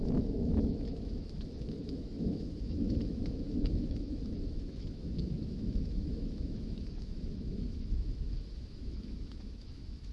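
Thunder rumbling, loudest at the start and dying away slowly over several seconds.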